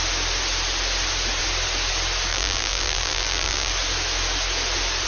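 Loud, steady static hiss over a low hum, unchanging throughout, with no distinct sound standing out.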